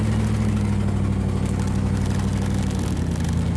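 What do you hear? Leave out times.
A vehicle towing a trailer drives along a road: a steady engine hum with road noise.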